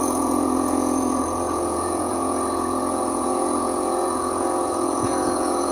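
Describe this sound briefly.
A small river cruiser's engine running steadily at slow cruising speed.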